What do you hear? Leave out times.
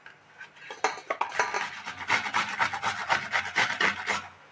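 Cucumber being grated on a handheld metal grater: rapid rasping strokes in long runs, broken by brief pauses.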